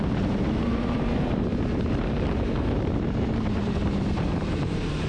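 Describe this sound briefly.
BMW S1000-series inline-four motorcycle engine running on the move, its pitch rising and falling over and over with throttle and gear changes. Wind noise rushes steadily over the microphone.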